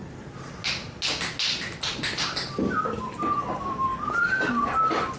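A few short scratchy strokes, then a person softly whistling a wandering tune of held notes, stepping up and down, from about three seconds in.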